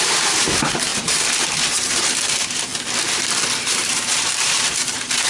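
Packaging crinkling and rustling as it is handled, in irregular bursts with small clicks, and a single thump about half a second in.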